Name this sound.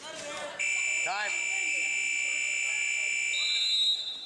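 buzzer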